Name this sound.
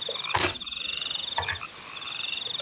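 keyboard clicks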